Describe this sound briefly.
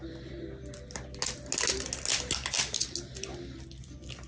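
Fingers picking and tearing at the flap of a small cardboard eyeshadow box.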